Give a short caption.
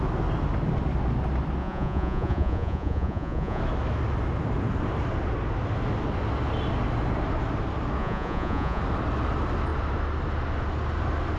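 Road and traffic noise from a motor scooter riding in city traffic: a steady low rumble.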